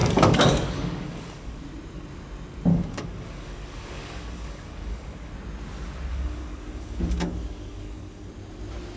we return, lift
lift, 21/03/2009